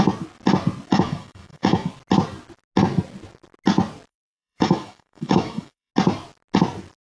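Computer mouse button clicked about a dozen times at an uneven pace, roughly one to two clicks a second, each a quick double tick of press and release, with silence between.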